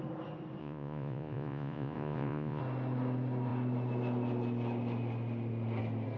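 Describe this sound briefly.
Small propeller plane flying overhead.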